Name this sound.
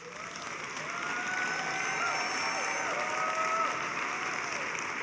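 applause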